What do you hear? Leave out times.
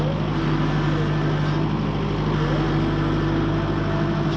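Kubota M6060 tractor's four-cylinder diesel engine running steadily while the tractor grades dirt.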